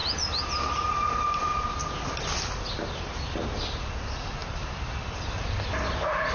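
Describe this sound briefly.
A dog barking.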